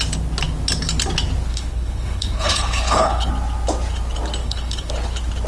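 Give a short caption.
Small metal clicks and clinks of hand tools working at the pushrods of a Harley-Davidson M8 V-twin.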